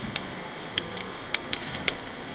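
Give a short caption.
Scattered faint, sharp clicks at an uneven pace as fingers turn a threaded cone out of a Pentax 135mm lens barrel, small metal and plastic parts ticking against each other, over a steady hiss.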